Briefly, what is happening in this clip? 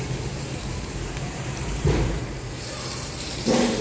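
Steady background noise of a restaurant dining area with a constant low hum.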